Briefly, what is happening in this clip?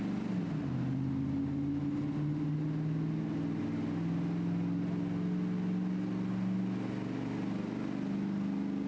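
Supercharged V8 of a 1999 Ford SVT F-150 Lightning pulling on a chassis dyno, its pitch climbing slowly through the gears and dropping sharply at two upshifts.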